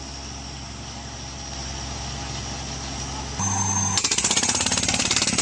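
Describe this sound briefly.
Truck-mounted borewell drilling rig running steadily with a low engine tone.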